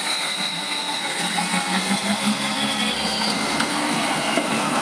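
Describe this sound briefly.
Small pickup truck's engine revving hard with its wheels spinning in flooded mud, a loud steady rush with a high whine that slowly falls in pitch.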